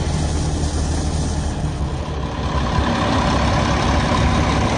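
Case MX 110 tractor's diesel engine running steadily, growing a little louder in the second half.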